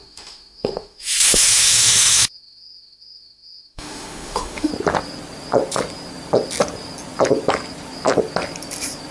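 A kitchen tap runs for about a second into a glass at the sink. After a short pause come a dozen or so gulps as the glass of water is drunk. A faint steady high whine sits under everything.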